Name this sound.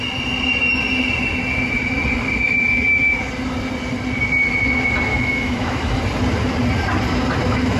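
freight train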